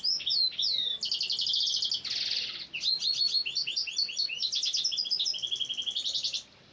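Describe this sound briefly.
Caged goldfinch hybrid singing.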